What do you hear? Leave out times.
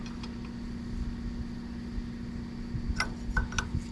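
Small wrench clinking on the steel adjustment bolts of a sawmill guide arm.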